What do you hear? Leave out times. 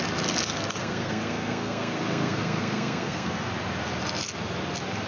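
Knife cutting and scraping through the thick pith of a peeled pomelo.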